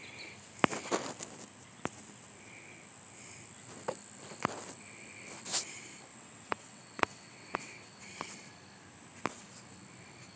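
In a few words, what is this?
clicks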